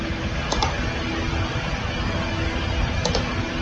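Two quick pairs of faint clicks from a computer mouse, about a second in and again near the end, over a quiet steady room hum.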